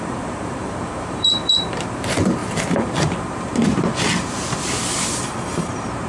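Tanita InnerScan 50 body-composition scale giving two short high beeps, the signal that the weighing is done, followed by a few soft knocks and rustles.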